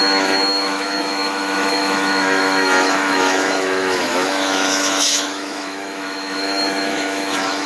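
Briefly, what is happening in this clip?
Vacuum cleaner running through a narrow crevice tool worked over carpet: the motor's hum and whine slide up and down in pitch as the nozzle is pressed into the pile and lifted, over a thin steady high whistle. A few short noisy bursts stand out as crunchy dirt is sucked up the tool.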